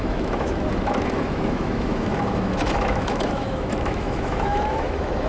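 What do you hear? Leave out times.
City street traffic heard from a moving bicycle: a steady low rumble of passing vehicles, with scattered clicks and knocks throughout.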